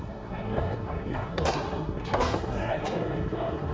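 Foosball table in play: three sharp clacks of the ball and plastic men being struck, the first about one and a half seconds in and two more over the next second and a half, over steady crowd chatter.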